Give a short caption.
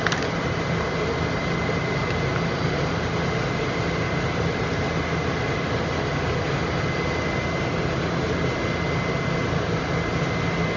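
Steady rumble of a New York City subway car running, heard from inside the car.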